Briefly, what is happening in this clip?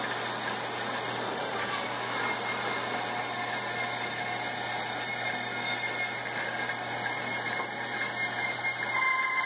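Homemade band saw running, its blade cutting through a thick wooden board along a marked curve. The motor hum and blade whine are steady.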